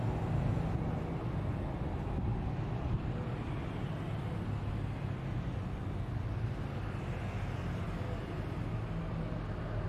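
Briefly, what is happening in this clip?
Steady rumble of an Airbus A320-family jetliner's engines on the runway, with a low hum underneath.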